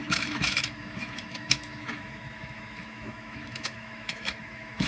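Scattered light clicks and taps of hard 3D-printed plastic parts being handled and fitted together: a freshly sanded rotation gear ring being worked on its servo bracket, with one sharper click near the middle.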